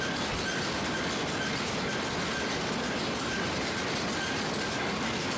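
Round baler running, its pickup and roller chain drive turning with a steady metallic clatter and a faint high chirp about twice a second.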